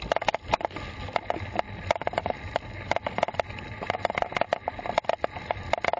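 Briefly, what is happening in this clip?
Steady rattle and road noise of a bicycle rolling along a paved path, picked up by an action camera mounted on the bike, with dense rapid clicks and knocks throughout.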